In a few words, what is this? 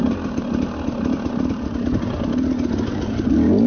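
motorcycle engine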